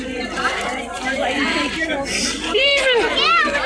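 Chatter of a dense crowd, many voices talking at once. About three seconds in, a high voice calls out loudly, its pitch swooping up and down.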